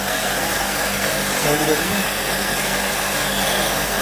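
Air conditioner running during refrigerant charging: a steady hum and fan-like whoosh that holds even throughout.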